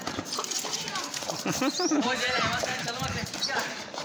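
A pitbull scuffling with a soccer ball on a hard deck: scattered knocks of paws and ball against the floor. About two seconds in, a wavering pitched vocal sound lasts about a second.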